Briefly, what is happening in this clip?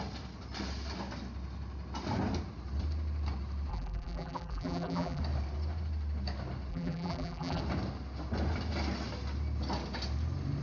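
Automated side-loader garbage truck running at the curb, with scattered knocks and clanks and two short air-brake hisses.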